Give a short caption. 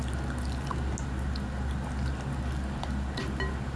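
Wet squishing and small sharp clicks of hands rubbing olive oil into raw rabbit legs in a glass bowl, over a steady low hum.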